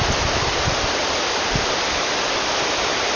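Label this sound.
wind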